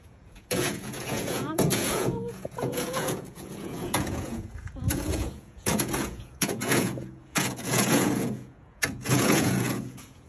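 Shovel scraping and working wet cement in a steel wheelbarrow, a run of rough scraping strokes about once a second that starts about a second in.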